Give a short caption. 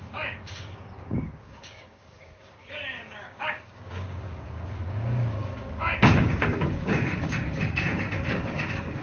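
A Gelbvieh bull loading into a steel stock trailer: a few scattered knocks first.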